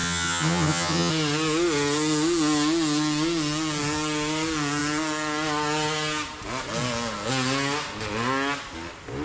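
Enduro dirt bike engine pulling hard. The revs climb sharply at the start and hold high and steady for about seven seconds with a slight regular wobble, then dip and rise several times as the throttle is rolled off and on.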